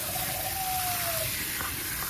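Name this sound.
garden hose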